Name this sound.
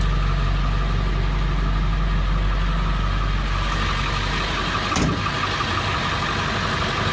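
truck engine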